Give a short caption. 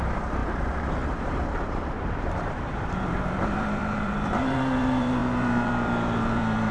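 Yamaha MT-15's 155 cc single-cylinder engine running on the stock exhaust while riding, over a steady rush of wind and road noise.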